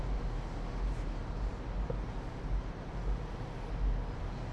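Wind buffeting the microphone: a low, uneven rumble that swells and dips, over faint outdoor town noise.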